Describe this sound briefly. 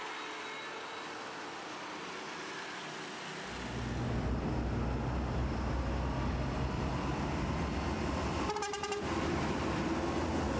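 Heavy trucks driving past close by. First a UD Quester tractor-trailer passes with steady engine and tyre noise.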